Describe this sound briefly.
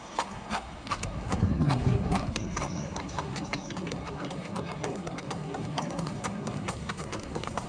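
Hooves of a grey Arabian colt under a rider, a steady run of clip-clopping hoofbeats on hard sandy ground.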